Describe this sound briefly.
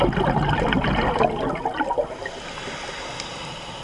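Scuba diver breathing through a regulator underwater.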